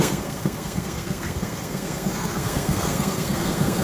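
Rail bike's steel wheels rumbling steadily along the track, with one sharp click just after the start.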